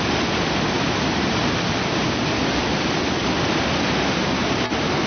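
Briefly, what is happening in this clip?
Swollen floodwater rushing in a steady, loud noise as a brown creek churns through its stone-walled channel in white-water rapids.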